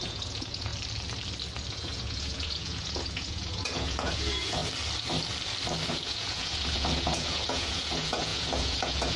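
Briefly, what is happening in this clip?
Chopped onions and green chillies sizzling in hot oil in a metal kadai, with a steel ladle stirring and scraping against the pan in frequent short clicks.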